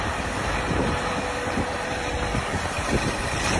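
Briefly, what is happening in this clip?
Wind buffeting the microphone in uneven gusts over a steady low rumble.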